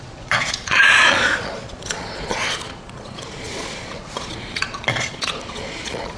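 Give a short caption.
Eating at a table.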